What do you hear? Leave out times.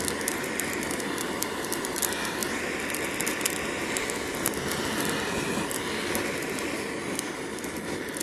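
Handheld butane blowtorch running with a steady rush of flame as it lights firewood in a folding sheet-metal stove.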